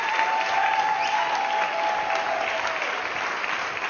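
Theatre audience applauding steadily, dense clapping with a few held cheers over it that die away about two and a half seconds in.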